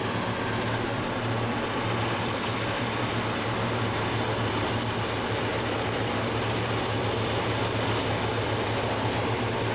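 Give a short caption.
Multiple Clyde/EMD diesel-electric locomotives heading a grain train, their engines running under load with a steady low drone that grows a little louder as the train approaches.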